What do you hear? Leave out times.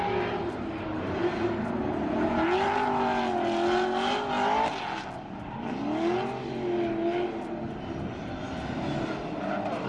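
Drift car engine running hard, heard from inside the smoke-filled cabin.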